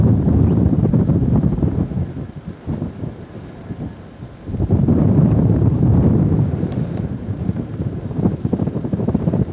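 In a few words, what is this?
wind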